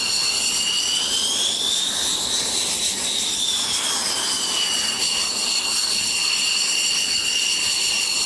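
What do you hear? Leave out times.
Northrop Grumman X-47B's turbofan engine running at low power, a steady high whine over a rushing hiss.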